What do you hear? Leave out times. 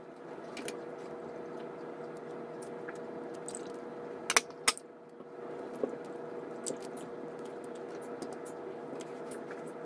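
Spatula and spoon clicking and scraping against an enameled cast-iron pot as chunky peach and mango filling is stirred, with a few sharper knocks, over a steady hum.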